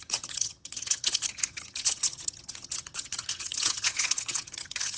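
Clear plastic packaging bag crinkling and crackling as fingers work it open, a dense run of small sharp crackles with a short lull about a second in.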